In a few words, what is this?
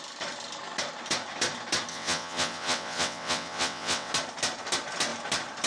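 power hammer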